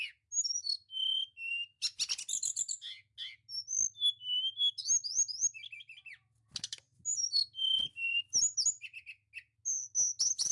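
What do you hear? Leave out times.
Male tledekan, a Cyornis blue flycatcher, singing a long run of rapid, varied whistled phrases with quick trills and up-and-down sweeps.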